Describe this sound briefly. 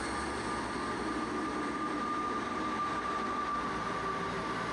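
Two coupled Class 159 diesel multiple units pulling out and passing close by, their underfloor Cummins diesel engines working under power over the sound of wheels on rails.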